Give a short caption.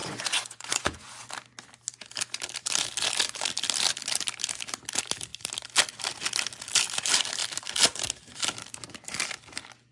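Foil wrappers of Panini Absolute Football trading-card packs crinkling and being torn open by hand, in bursts.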